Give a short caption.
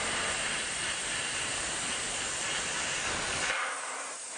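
Cut 50 ST plasma cutter cutting steel tube: a loud steady hiss of the arc and its compressed air.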